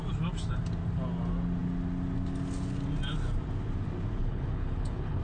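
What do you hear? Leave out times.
A car's engine and road noise heard from inside the cabin while driving at speed, the engine note shifting up and down with the revs.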